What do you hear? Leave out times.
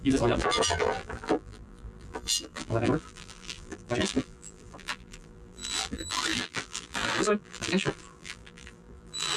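Cordless screw gun driving screws into 2x4 lumber, in a series of short bursts with pauses between them.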